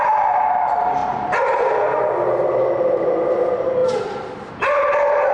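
Three long howling cries, each starting abruptly and sagging slightly in pitch, the second the longest.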